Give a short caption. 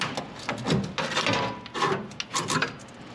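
Irregular knocks, clicks and rubbing of hands and metal parts working at a fuel-line fitting on the bus engine.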